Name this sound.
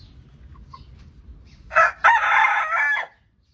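rooster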